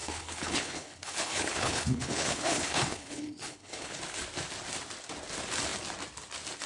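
Plastic shipping bag crinkling and rustling in irregular bursts as it is handled and opened and a garment is pulled out.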